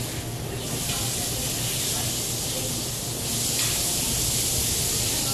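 Ceiling fan running: a steady rushing hiss of moving air over a low hum. The hiss grows stronger about half a second in and again a little past halfway, then cuts off suddenly near the end.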